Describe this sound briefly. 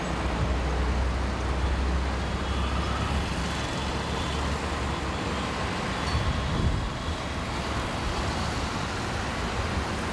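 Steady rumble of heavy city road traffic: buses, cars, auto-rickshaws and motorbikes running past. A few brief high-pitched tones sound now and then.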